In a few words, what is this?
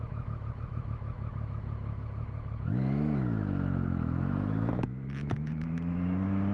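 motorcycle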